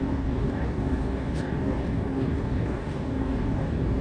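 Steady low rumble of a ship's engines and machinery under way, with a constant hum.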